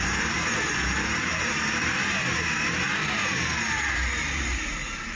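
Suzuki K6A 660cc three-cylinder engine being revved up and down several times, then easing back toward idle near the end. It is being revved to test a newly fitted serpentine belt.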